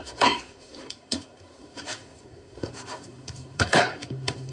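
A blade cutting bread dough and knocking on a plastic cutting board: two sharp knocks, about half a second in and near the end, with lighter taps between.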